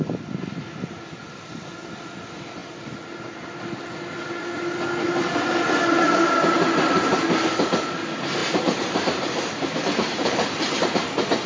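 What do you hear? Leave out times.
A freight train hauled by a JR Freight EF66 electric locomotive passes close by. The sound grows as the locomotive approaches and goes past.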